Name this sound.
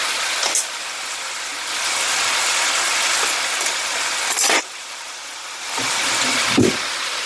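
frying food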